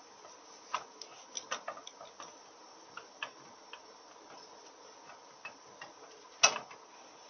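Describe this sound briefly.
Irregular metal clicks and knocks of a clutch drum being fitted by hand onto an automatic transmission (Mazda FN4AEL / Ford 4F27E), over its sealing rings.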